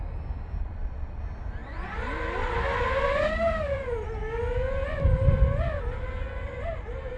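DJI FPV drone's motors and propellers spooling up about one and a half seconds in and lifting off: a whine that rises in pitch, wavers up and down as the drone steadies in the air, and settles to a steady hover tone near the end. A low rumble of wind on the microphone comes midway.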